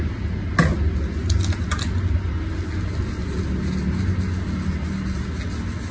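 Shampoo being squeezed from a plastic bottle and rubbed into a wet husky puppy's fur: a few sharp clicks and squishes about a second and one and a half seconds in, then soft, quick rubbing strokes. A steady low hum runs underneath.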